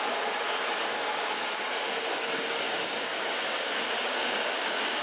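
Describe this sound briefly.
Rhaetian Railway narrow-gauge train running, heard at an open carriage window: a steady rolling noise of wheels on track with a faint steady whine held over it.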